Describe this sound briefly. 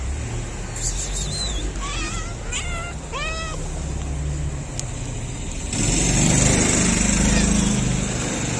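Stray cats meowing.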